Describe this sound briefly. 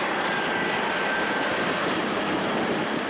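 Caterpillar motor grader's diesel engine running steadily under load as it clears a snow-covered road.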